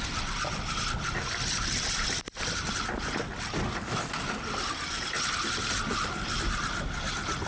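Wind buffeting the microphone on a boat at sea, with a steady faint hum and a brief dropout about two and a half seconds in.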